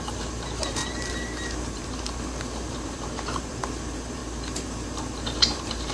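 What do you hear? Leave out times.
Scattered soft clicks and brief high chirps from budgies, over a steady low hum.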